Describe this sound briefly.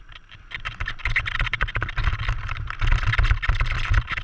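Mountain bike riding fast down a rocky stone-slab trail: tyres, chain and frame rattling over the rocks, with wind buffeting the camera's microphone.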